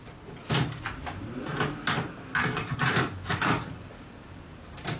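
A quick run of sharp clicks and clunks from a hi-fi cassette deck's buttons and tape mechanism as a cassette is set going, then two more clicks about four and a half seconds in.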